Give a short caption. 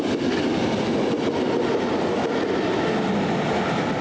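Electric passenger train passing close along a station platform: a steady rumble and clatter of Intercity coaches on the rails.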